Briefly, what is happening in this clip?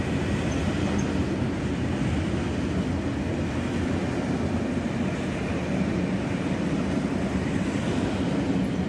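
Electric freight locomotive's horn sounding three blasts.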